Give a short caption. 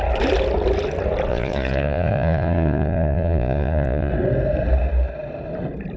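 Sea water rushing and gurgling around an action camera dragged underwater beside a moving fishing boat, with a steady drone underneath.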